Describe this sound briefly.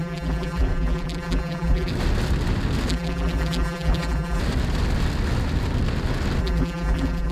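Steady running and road noise heard inside a Chevrolet Spark's cabin as it drives.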